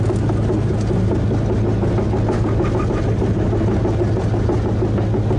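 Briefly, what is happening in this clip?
Hitachi ZAXIS 75UR compact excavator's diesel engine running steadily under load, heard from inside the cab while the hydraulics work the boom and bucket.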